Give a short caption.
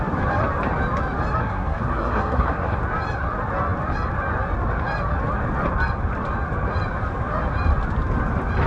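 A large flock of geese honking, many calls overlapping into a continuous din.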